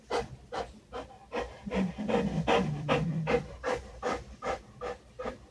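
Large dog panting steadily, about two and a half breaths a second.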